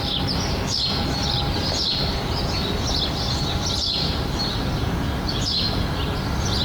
Berlin: Vermessungspunkt Maybachufer / Bürknerstraße - Klangvermessung Kreuzkölln ::: 04.07.2010 ::: 06:47